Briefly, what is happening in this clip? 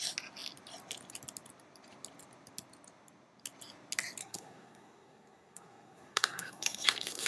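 Computer keyboard being typed on: irregular runs of keystroke clicks.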